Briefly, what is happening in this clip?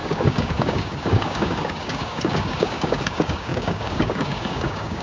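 Hailstones pelting down in a dense, continuous clatter of countless hard impacts, with no let-up.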